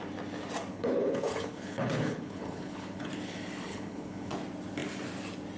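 A utensil folding batter in a mixing bowl, scraping along the bottom, with two louder knocks about a second and a half and two seconds in.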